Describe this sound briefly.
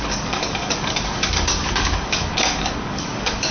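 Wire whisk stirring pancake batter in a stainless steel mixing bowl: irregular light clicks of the wires against the metal, keeping on throughout.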